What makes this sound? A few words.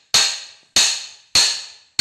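hammer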